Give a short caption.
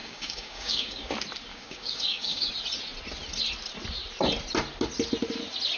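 Small birds chirping repeatedly.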